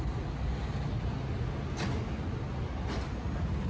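Steady low rumble of road traffic and engines around a gas-station forecourt. A sharp click comes about two seconds in, and two fainter clicks come near the end.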